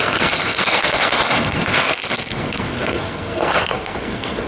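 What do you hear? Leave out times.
A small clear plastic bag of 3 mm round beads crinkling and crackling as fingers open it.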